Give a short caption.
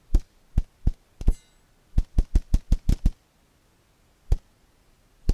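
Gunfire from AR-15-style rifles and pistols: about twenty single shots at an uneven pace.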